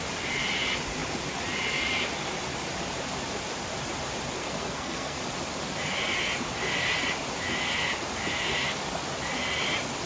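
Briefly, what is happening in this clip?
Cockatoo calling.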